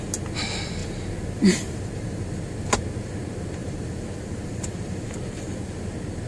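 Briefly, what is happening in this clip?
Steady hum of a car cabin, with the plastic and metal of a child car seat's harness buckle being handled.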